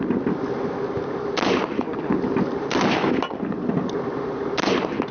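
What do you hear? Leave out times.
M14 rifle firing single 7.62 mm shots.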